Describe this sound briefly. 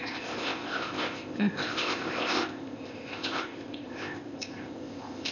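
A person eating chicken wings close to the microphone: irregular chewing, mouth and lip sounds and small clicks and rustles from handling the food, over a faint steady room hum.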